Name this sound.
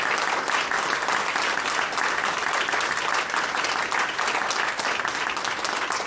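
applause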